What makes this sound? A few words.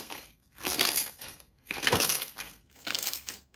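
slime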